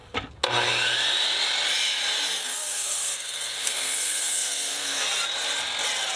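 A 12-inch sliding compound miter saw with its original DeWalt 12-inch blade crosscuts a dry 2x10 board. After a couple of clicks, the saw starts suddenly at under half a second in and runs loud and steady, its blade tearing through the wood.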